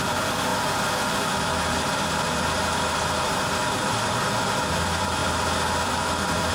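Steady fan-like hiss with a low hum underneath that drops out briefly twice; no click or snap from the light pulses stands out.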